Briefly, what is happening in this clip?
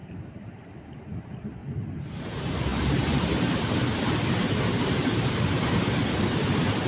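Water being released through a dam's radial sluice gate.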